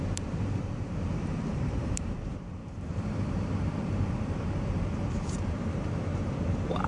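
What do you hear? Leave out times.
Car driving along a winding highway, heard from inside the cabin: a steady low engine and tyre rumble with a few faint ticks.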